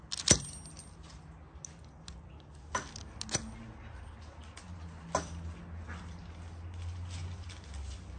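Fluted metal pastry wheel clicking and clinking as it is run through soft dough and knocks against the paper-lined board: a sharp click about half a second in, then a few more scattered through, with smaller ticks between. A low steady hum runs underneath.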